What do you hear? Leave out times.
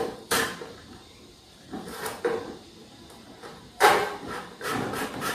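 Craft knife (cutter) cutting slits into a cardboard shoebox.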